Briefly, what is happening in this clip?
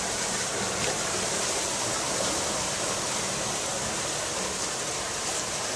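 Muddy rainwater gushing and splashing through a roadside culvert grate as leaves and debris are raked off it, with rain falling.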